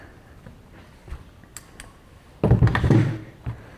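Light clicks of handling, then a short loud clatter about two and a half seconds in, as the camera and parts are moved about on a metal workbench.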